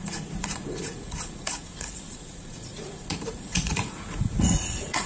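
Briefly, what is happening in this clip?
Scattered small plastic clicks and taps as a plug-in bulb holder is handled and plugged into a switchboard.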